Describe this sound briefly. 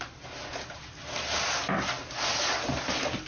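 Clanks, knocks and rattles of metal desk-frame parts being handled and fitted together.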